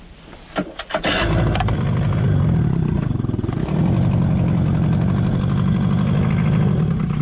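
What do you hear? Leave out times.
A few clicks.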